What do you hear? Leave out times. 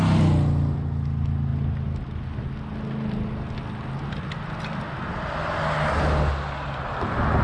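A motorcycle passes in the oncoming lane.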